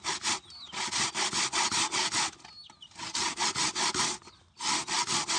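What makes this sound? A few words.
grater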